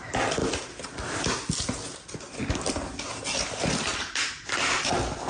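Cardboard kit box being handled and opened on a wooden table: irregular taps, scrapes and rustles as the end flap is pulled open, with one louder knock near the end.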